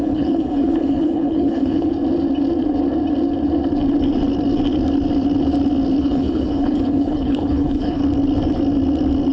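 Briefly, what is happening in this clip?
Steady road and wind noise of a bicycle riding along an asphalt road, picked up by a camera mounted on its handlebar: a constant, even hum with a low rumble underneath.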